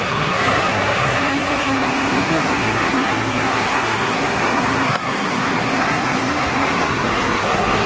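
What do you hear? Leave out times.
Steady city street traffic noise: the continuous hum and hiss of cars and buses passing on wet, snowy roads below.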